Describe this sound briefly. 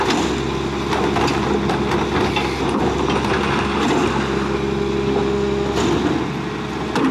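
Mack MR garbage truck's diesel engine running steadily.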